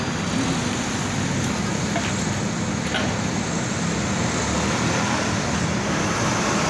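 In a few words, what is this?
traffic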